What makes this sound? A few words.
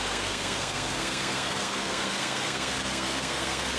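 water fountain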